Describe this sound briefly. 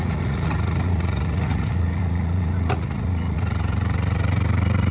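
Compact skid steer loader's small engine running steadily, its revs rising and falling as the machine works.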